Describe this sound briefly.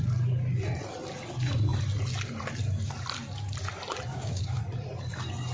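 A dry sand-cement chunk pushed by hand into a tub of watery grey slurry: wet sloshing and gurgling, with many small crackling pops as the soaking block gives off air bubbles.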